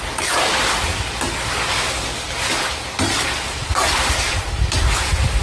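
A metal ladle stirs and scrapes chunks of pork belly around a wok, with several separate scrapes over a steady sizzle. The sizzle comes from the cooking water boiling down as the pork fat begins to render for cracklings.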